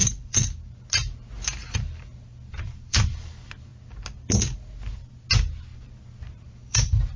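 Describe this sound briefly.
Casino chips clicking against one another as they are picked up and stacked one by one to be counted: a string of sharp, irregular clicks.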